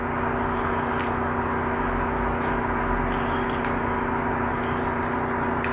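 A steady electrical machine hum, with a few faint clicks as a small hand blade scrapes and trims the edge of a light-cure acrylic denture frame.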